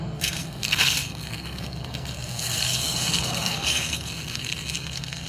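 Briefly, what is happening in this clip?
TIG welding arc on stainless steel, run without filler rod: a steady crackling hiss.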